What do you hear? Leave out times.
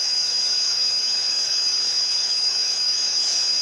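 Steady background noise: an even hiss with a constant high-pitched whine and a fainter low hum, and no distinct sounds over it.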